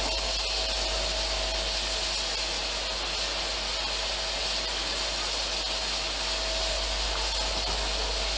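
Strong wind blowing over the microphone: a steady rushing hiss with a low rumble underneath and a faint steady whine.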